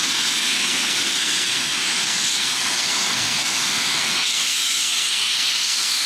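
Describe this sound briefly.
NZR Ja-class steam locomotive letting off steam in a loud, steady hiss.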